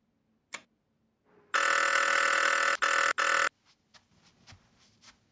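Electric doorbell ringing loudly for about two seconds, one steady buzzing ring broken by two brief gaps near the end, with a single click shortly before it. Faint scattered taps follow.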